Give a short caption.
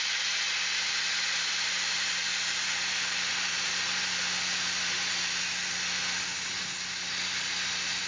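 Loud, steady hiss from a train standing at the platform, starting suddenly and holding unbroken, over a low steady hum.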